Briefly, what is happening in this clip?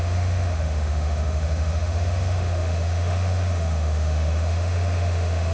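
Komatsu D51P crawler bulldozer's diesel engine running steadily under load as it pushes earth.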